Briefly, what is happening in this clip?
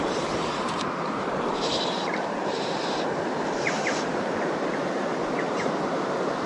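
Steady rush of a clear, fast-flowing river running over stones.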